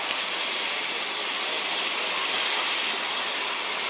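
Medical helicopter running on the ground, its turbine and rotor making a steady rushing noise.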